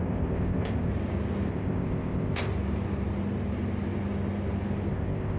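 PD 150/80 RP horizontal directional drilling rig running, heard from the operator's cabin: a steady low drone of its engine and hydraulics as the drill string is turned slowly. Two faint ticks about a half and two seconds in.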